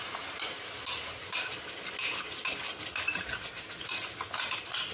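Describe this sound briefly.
Thick ground masala paste being scraped out of a bowl into a hot oiled non-stick kadai and stirred, with frequent short taps and scrapes of the spoon over a soft, steady sizzle.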